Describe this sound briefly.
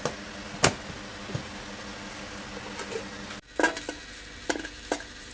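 Scattered clinks and knocks of cooking utensils against a pan, about eight in all.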